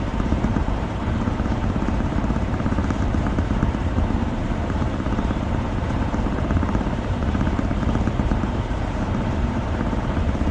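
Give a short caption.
Steady, unchanging low rumble with a faint hum through it, like a machine running without pause.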